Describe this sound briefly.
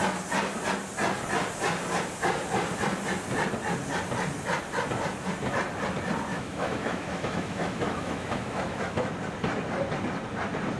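Steam locomotive starting a train.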